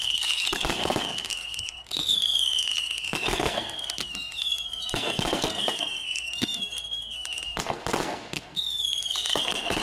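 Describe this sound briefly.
Fireworks going off: a rapid run of whistling fireworks, each a high whistle falling in pitch, over scattered bangs and pops.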